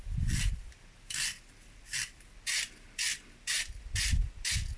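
Steel blade of a pencil-sharpener-style vegetable slicer shaving a carrot as it is twisted in the cone: a series of short rasping scrapes, about two a second, with a few low knocks from the handling.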